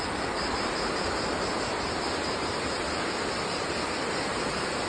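Steady outdoor rushing noise with a low, fluttering rumble in it.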